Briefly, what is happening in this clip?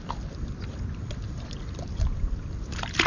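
Water splashing and sloshing as a fish is rinsed and worked by hand in a shallow stream, over the trickle of the running water.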